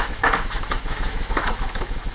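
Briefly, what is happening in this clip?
Hands handling a cardboard collector's box case: a scattering of short clicks and knocks.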